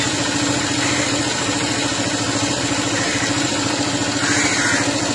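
A vehicle engine idling with a steady, even hum.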